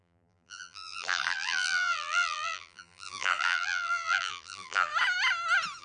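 Long-haired chihuahua howling at squeaky toys. After about a second of quiet come four high-pitched howls, the first the longest, each wobbling up and down in pitch.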